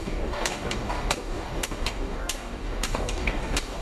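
A white cane's tip tapping on stone stair steps during a climb, a sharp click about every two-thirds of a second, over a steady low hum.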